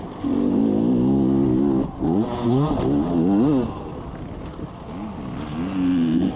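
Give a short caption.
Beta RR enduro motorcycle engine revving hard as it is ridden over a dirt track, its pitch climbing and dropping again and again with each throttle opening and shift, heard close up from on board.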